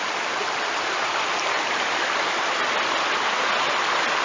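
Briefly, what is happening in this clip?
Stream water running steadily over stones, a constant even rush.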